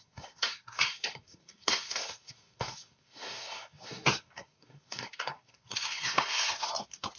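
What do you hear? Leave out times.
A sealed box of hockey card packs being slit open, its packs lifted out and a pack wrapper torn open: crinkling and tearing of wrap and wrappers in irregular bursts, with cardboard being handled.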